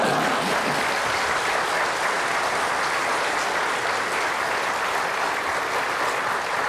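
Theatre audience applauding: many hands clapping at once, breaking out suddenly and holding steady.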